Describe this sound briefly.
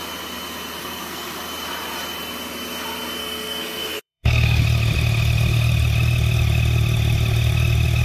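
Yamaha MT-09's three-cylinder (CP3) engine idling steadily through an aftermarket three-outlet silencer, in several takes joined by sudden cuts.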